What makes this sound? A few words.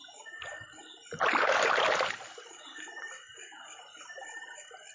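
water splash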